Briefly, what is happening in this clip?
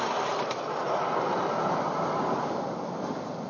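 Miniature railway passenger carriages rolling past on the track.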